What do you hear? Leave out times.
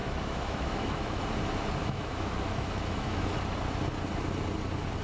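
Cessna 170's six-cylinder Continental engine and propeller heard from inside the cockpit through a sandbar landing: a steady drone with airflow hiss.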